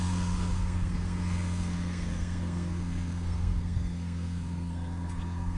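Flightstar SC II ultralight's engine running as the plane climbs away after takeoff: a steady low hum.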